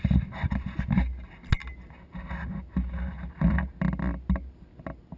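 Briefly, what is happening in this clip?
Handling noise on a GoPro Hero 2 camera.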